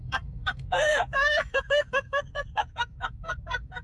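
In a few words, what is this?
animal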